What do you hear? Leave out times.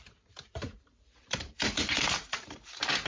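Tarot cards being shuffled by hand and set down on a wooden desk.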